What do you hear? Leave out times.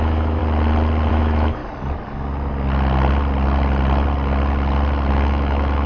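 MB Trac 1300's six-cylinder diesel engine running steadily under load while hauling a hay trailer, with a deep exhaust note.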